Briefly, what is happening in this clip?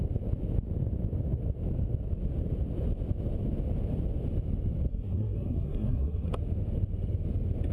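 Off-road vehicle engine running steadily under way along a dirt trail, mixed with wind noise on the microphone.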